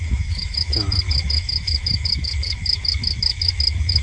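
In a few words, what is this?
insects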